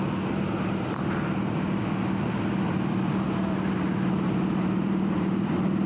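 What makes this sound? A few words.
motorcycle engine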